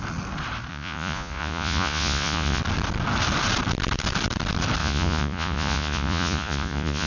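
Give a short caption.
Suzuki RM250 two-stroke motocross bike ridden around the track, its engine running under heavy wind buffeting on the onboard microphone, with frequent knocks and jolts over the bumps.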